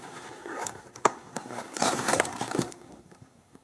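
Rustling and crinkling of packaging as items are handled in a cardboard parcel, with a few sharp clicks; it dies down near the end.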